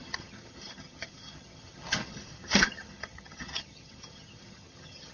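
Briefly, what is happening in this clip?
Scattered clicks and scrapes of hands working at an oil filter under a car.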